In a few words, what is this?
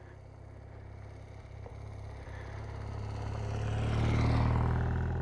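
motorcycle engine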